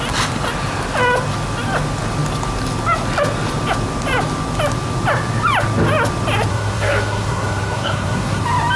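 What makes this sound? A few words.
puppy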